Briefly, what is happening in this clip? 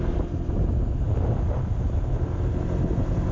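Kymco Xciting 250i scooter's single-cylinder engine running at a steady cruise, mixed with heavy wind buffeting on the microphone.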